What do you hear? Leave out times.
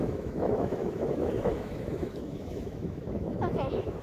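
Wind buffeting the phone's microphone in a steady rough rumble, with small waves washing against the groyne.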